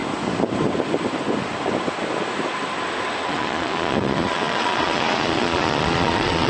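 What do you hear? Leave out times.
Boeing 747-8 freighter landing.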